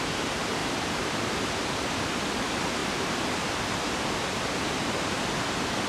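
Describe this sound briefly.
Waterfall.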